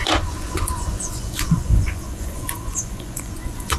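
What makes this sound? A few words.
router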